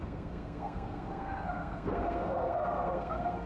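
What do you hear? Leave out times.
Tyres squealing in a skid.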